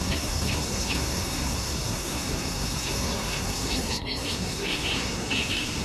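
Forest ambience: a steady high-pitched insect drone with short bird chirps in small clusters, over a low rumble.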